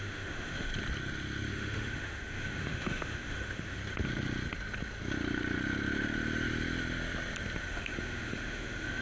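BMW GS adventure motorcycle's twin-cylinder engine running under way on a rough dirt lane, heard on board, with scattered clattering knocks as the bike goes over the track. The engine gets louder about halfway through.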